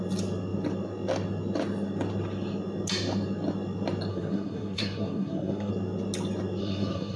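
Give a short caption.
Someone eating crisp slices of raw sour mango: scattered crunching bites and chewing, with light clicks and clinks of fingers and a utensil against a ceramic plate and small bowl. A faint steady low hum runs underneath.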